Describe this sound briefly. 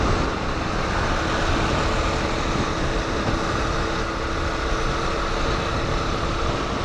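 Yamaha Lander 250's single-cylinder engine running steadily at cruising speed, heard under heavy wind rush on a helmet-mounted camera.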